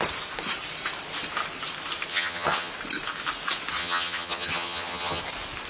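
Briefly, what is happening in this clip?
Pug puppies moving and being handled on an absorbent puppy pad: scattered small clicks, crackles and rustles throughout.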